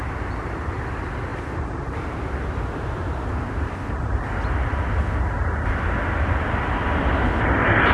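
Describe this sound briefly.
A Boeing 787-9's twin GEnx-1B turbofans at takeoff power as the airliner lifts off and climbs overhead.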